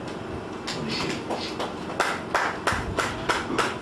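A quick run of sharp taps or knocks, a few scattered ones at first, then about four a second from a little past halfway until near the end.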